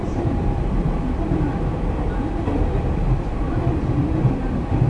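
Hanshin 8000 series electric train running, a steady rumble of wheels and motors.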